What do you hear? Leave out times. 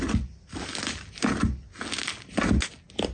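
Slime being squeezed and pressed by hand.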